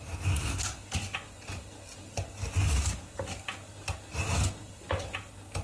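Hand-operated, spring-fed frozen-meat slicer shearing slices off a frozen meat roll: about four slicing strokes a second and a half to two seconds apart, each a scrape of the blade through the hard meat with a low knock.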